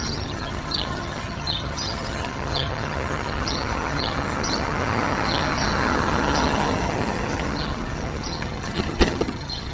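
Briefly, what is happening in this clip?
A car drives past on the street.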